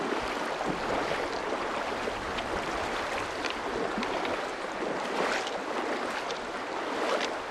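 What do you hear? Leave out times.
Shallow stony mountain river rushing over rocks: a steady wash of water noise with many small splashes.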